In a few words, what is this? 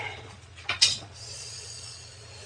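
room tone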